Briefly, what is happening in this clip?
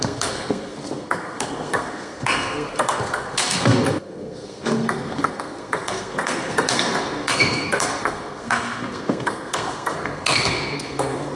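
Table tennis rally: the ball clicking off the players' rackets and the tabletop in quick, irregular succession.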